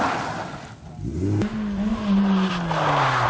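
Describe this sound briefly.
BMW E36 3 Series rally car sliding through a corner, its tyres squealing over the engine.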